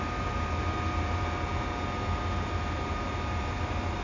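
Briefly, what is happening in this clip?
A train locomotive idling close by.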